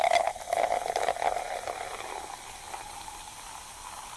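Steady hissing noise, with crackles and pops through the first two seconds.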